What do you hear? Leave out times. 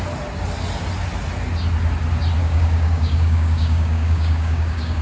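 Steady low rumble of passing road traffic that swells and eases.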